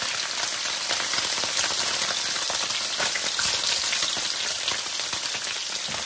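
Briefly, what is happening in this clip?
Slices of tofu sizzling in hot oil in a wok. The sizzle starts abruptly as the first slice goes in and grows louder as more slices are laid in, with a few knocks of metal tongs against the pan.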